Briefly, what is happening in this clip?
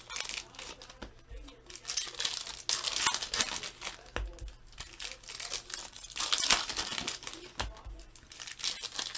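Foil trading-card pack wrappers crinkling and tearing open, with the stiff chromium cards slid and flipped through by hand, in irregular bursts.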